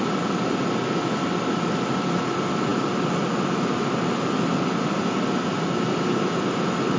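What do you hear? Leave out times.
NJ Transit ALP-46A electric locomotive standing at the platform with its cooling blowers running: a steady rush of air with a constant high whine on top.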